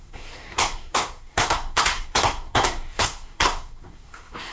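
A quick run of about ten sharp hand slaps or claps, around three a second, starting about half a second in and stopping near the end.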